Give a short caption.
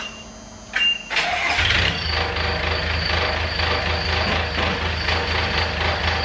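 Mustang 940E skid steer cold-started: a warning beeper gives about six short high beeps.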